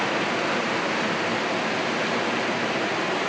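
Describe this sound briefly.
Rapids on the Cape Fear River at Lanier Falls, water rushing over rock in a steady, unbroken roar.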